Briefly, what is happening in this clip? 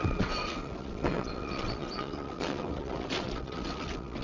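Loose-coupled goods wagons rolling slowly along the track, their wheels and couplings giving irregular clanks and knocks over a steady rumble. A thin, high brake squeal comes and goes as the wagon brakes are pressed on with a brake stick.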